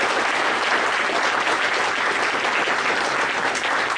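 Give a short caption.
Audience applauding.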